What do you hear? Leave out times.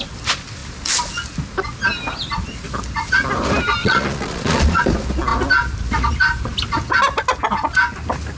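A flock of backyard chickens clucking as they peck at scattered feed, with many short sharp taps and clicks among the calls.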